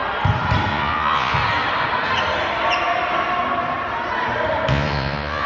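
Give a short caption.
Volleyball match in a gymnasium: scattered sharp thuds of the ball being served, passed and hit, over the steady indistinct chatter and calls of players and spectators.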